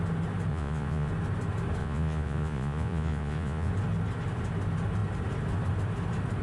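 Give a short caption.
Steady low hum inside a train driver's cab.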